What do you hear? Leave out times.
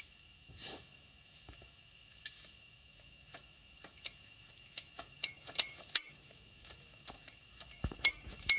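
Metal clinks and taps of steel starter gears and the magneto flywheel rotor of a Kawasaki KLX 150 being fitted by hand onto the crankshaft, meshing with the starter gear.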